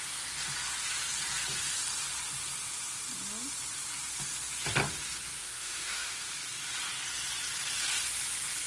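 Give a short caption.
Chicken pieces sizzling as they fry in a nonstick pan, a steady hiss.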